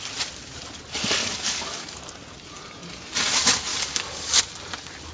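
Brief rustling and scuffing noises in a few short bursts, the kind made by clothing and hands moving close to a phone's microphone.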